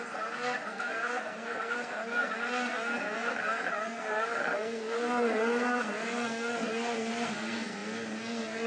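Polaris IQR 600 snowmobile's two-stroke engine running hard as the sled skims across open water. Its pitch keeps wavering up and down, and it is loudest about five and a half seconds in.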